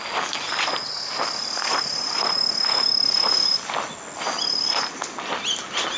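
Footsteps of someone walking on grass: soft, irregular steps about two a second. A steady high-pitched tone runs through the first half and comes back briefly later.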